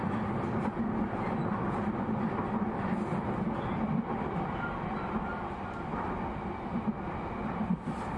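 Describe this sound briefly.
JR East E233-0 series electric train running at steady speed, heard from inside the passenger car: a steady running noise of wheels and running gear, with a few sharp clicks as the wheels pass rail joints.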